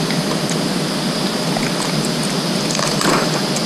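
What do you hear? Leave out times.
Shallow water lapping and sloshing around a wading angler.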